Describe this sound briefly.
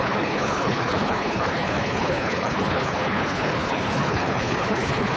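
Steady, even machinery noise of a large factory hall full of running gear-making machine tools.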